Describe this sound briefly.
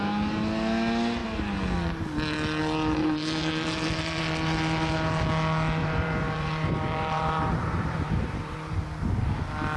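Fiat 127 race car's small four-cylinder engine revving hard at race pace.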